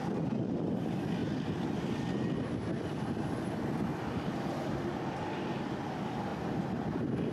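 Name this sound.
locomotive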